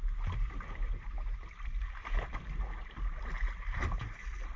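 Wind buffeting the microphone in a low, uneven rumble, with water slapping and splashing against a small boat's hull in short irregular knocks.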